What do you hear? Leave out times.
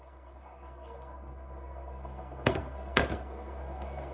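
A metal serving spoon stirring soup in an electric skillet, knocking and scraping against the pan in irregular clinks as it moves through the broth.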